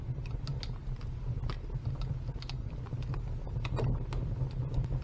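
Logs burning in a wood stove, crackling with irregular sharp pops and snaps over a steady low rumble.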